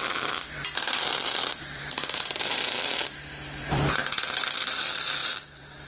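Electric arc welding: the arc's steady crackling sizzle, breaking off briefly several times, over a low steady hum.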